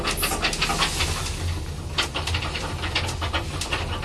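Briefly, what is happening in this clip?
1977 Zremb passenger elevator car travelling upward: a steady low hum with constant rattling and clicking from the car as it runs in the shaft.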